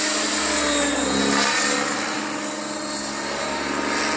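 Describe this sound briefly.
Align T-Rex 700 radio-controlled helicopter flying circuits, its rotor and drivetrain whine continuous and shifting in pitch.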